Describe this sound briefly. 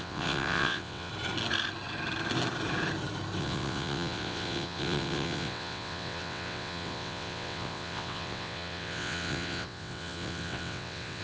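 Wood lathe motor running with a steady hum while a hand-held chisel cuts into the spinning wooden blank.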